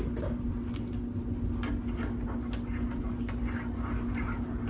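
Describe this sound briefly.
Kitchen work sounds: scattered clinks and knocks of dishes and utensils over a steady hum.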